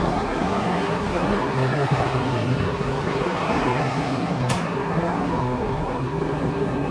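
Steady low background rumble with a faint wavering hum, and one short sharp click about four and a half seconds in.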